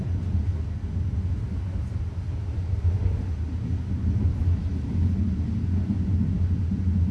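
Steady low rumble of a moving passenger train heard from inside the carriage, its wheels rolling along the track.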